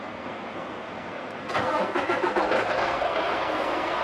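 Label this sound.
truck engine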